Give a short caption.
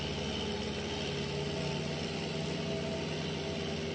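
Kubota L5018 tractor's diesel engine running steadily under load while pulling a rotary tiller through paddy soil. Its pitch rises and falls slightly.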